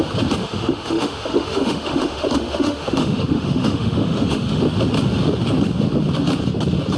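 Wind buffeting the camera microphone, a steady rumbling rush, with light clicks repeating evenly through it.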